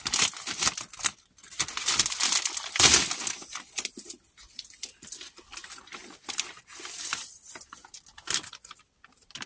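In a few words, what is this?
plastic bag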